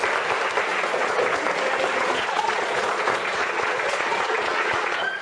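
Audience of young children applauding, with dense steady clapping that fades out quickly just before the end.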